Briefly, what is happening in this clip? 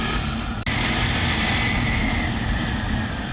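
Motorcycle engine running under way with road and wind noise, its note falling slowly as the bike eases off.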